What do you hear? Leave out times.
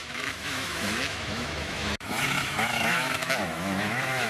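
Enduro dirt-bike engines revving hard, the pitch rising and falling quickly as the throttle is worked on a steep, loose dirt climb.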